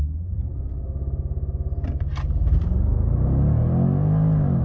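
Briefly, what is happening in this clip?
Jaguar F-Pace SVR's supercharged 5.0-litre V8 under a launch-control start, heard from inside the cabin.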